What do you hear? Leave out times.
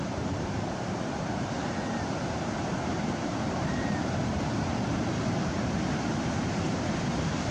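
Ocean surf breaking and washing up a flat sandy beach: a steady, loud wash of waves, with wind on the microphone.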